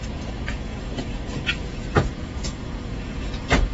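A stack of reading cards being handled and set down on a desk: soft taps with two louder knocks, one about two seconds in and one near the end, over a faint low rumble.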